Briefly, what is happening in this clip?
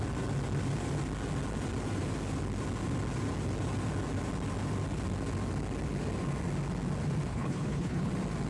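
A crew boat's marine diesel engines running under way, heard in the engine room as a loud, steady, deep drone with a faint steady whine above it.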